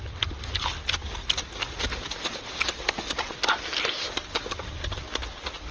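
Close-up mouth sounds of someone eating roast chicken and raw cucumber: fast, irregular wet smacking and crunching clicks.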